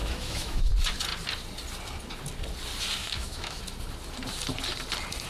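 Meeting-room handling noise: a dull low thump about half a second in, then scattered small clicks and rustles of people moving and handling papers.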